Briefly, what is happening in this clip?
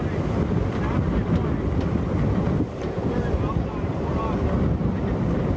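Hurricane-force wind buffeting the microphone.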